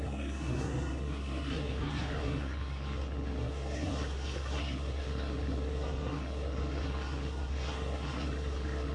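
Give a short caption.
A ferry's engine running steadily: a deep, unchanging drone with a constant low hum, over the rush of the churning wake.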